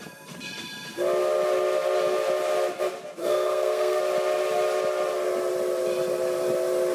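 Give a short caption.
Old 3's steam locomotive chime whistle blowing three blasts.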